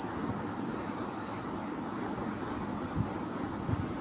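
Crickets chirping in one continuous high-pitched trill.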